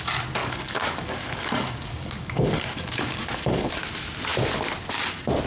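Padded paper mailing envelope crinkling and rustling in the hands as it is handled and opened, in short irregular crackles one or two a second. A couple of dull thumps come near the middle.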